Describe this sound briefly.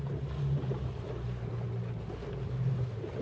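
Inflatable boat's outboard motor running steadily, its low drone shifting slightly in pitch, under wind and sea-water noise against the hull.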